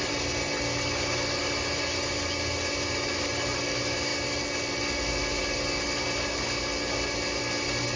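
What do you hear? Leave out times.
Above-ground pool's filter pump running: a steady motor hum with several constant tones.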